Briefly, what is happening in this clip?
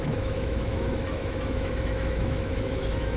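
Steady low electrical-sounding hum and rumble with a thin steady tone above it, and a few faint clicks.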